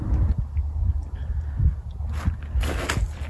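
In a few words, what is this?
footsteps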